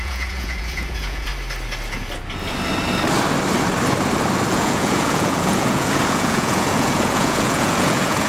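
A steady low engine hum from a portable ground heater unit. About two and a half seconds in it cuts to a louder, even rushing noise from a CH-53 helicopter running on the ground, its turbines and rotors turning.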